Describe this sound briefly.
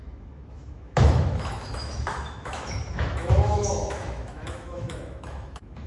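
Table tennis ball clicking sharply against the bats and table during play.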